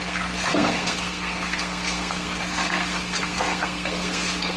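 Steady hiss and a low hum from an old home-video recording, with faint scattered classroom noises and one short knock about half a second in.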